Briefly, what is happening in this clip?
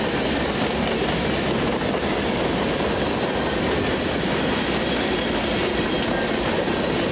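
Union Pacific manifest freight train's cars rolling past with a steady rumble of wheels on rail.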